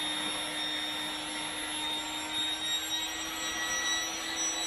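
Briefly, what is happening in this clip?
A few handling clicks and knocks.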